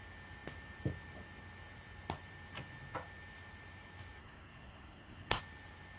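Plastic K'nex rods and connectors clicking as they are handled and snapped together by hand: about seven short, scattered clicks, the sharpest one about two-thirds of the way through.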